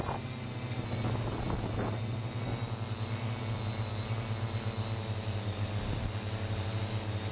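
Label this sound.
drone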